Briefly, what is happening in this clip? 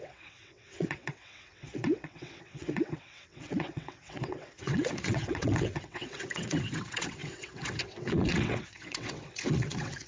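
Yara Shotgun 90 popper lure being jerked across the river surface: a string of irregularly spaced chugging splashes and gurgles.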